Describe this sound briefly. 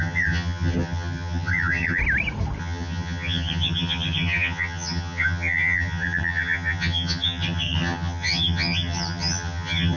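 A young green leafbird (cucak ijo) singing in full voice: a varied, near-continuous string of chirps and quick rising and falling whistled notes.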